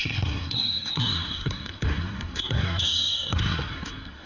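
A basketball being dribbled on a hardwood court, its bounces coming about twice a second and not quite evenly, with a few short, high sneaker squeaks.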